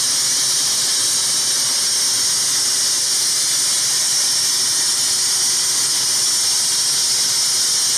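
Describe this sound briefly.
A-10 Thunderbolt II's TF34 turbofan engines running at idle: a steady high-pitched whine over a rushing hiss.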